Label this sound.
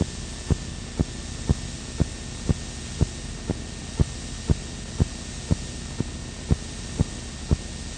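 hum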